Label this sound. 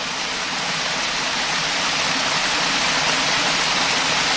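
stream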